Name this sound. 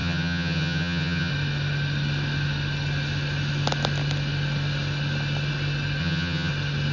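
machine hum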